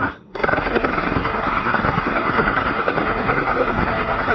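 Airsoft replica firing one long full-auto burst of rapid, evenly spaced shots, starting about half a second in and lasting about five seconds.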